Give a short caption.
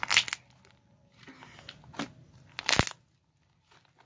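A large mass of green slime with small beads mixed through it being squeezed and pulled by hand, giving scattered pops and crackles.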